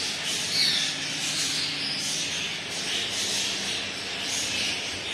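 A room full of small cage birds chirping and twittering at once, a dense, continuous overlapping chatter of high calls.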